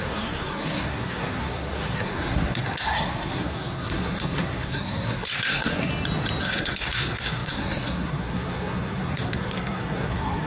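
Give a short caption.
A spiral seashell cracking and snapping as small cutting pliers nip pieces off its shell.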